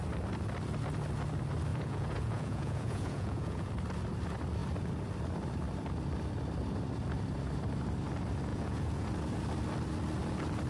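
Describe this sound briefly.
Motorcycle engine running steadily on the move, with wind buffeting the microphone.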